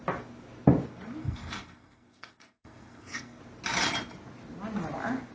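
Kitchen handling sounds: two sharp knocks of hard items set down on the counter in the first second, then rustling of a small cardboard box of canning lids being opened.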